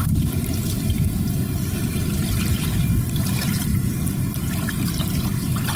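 Low, gusty rumble of wind on the microphone, with faint water lapping.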